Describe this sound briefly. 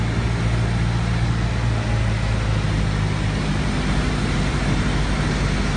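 Cessna 172's piston engine and propeller droning, heard from inside the cockpit through final approach and landing, with air rushing past.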